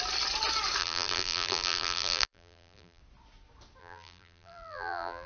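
Hot oil in an electric deep fryer sizzling steadily around a basket of fried okra, cutting off abruptly about halfway through. A quieter room follows, with a few short falling vocal calls near the end.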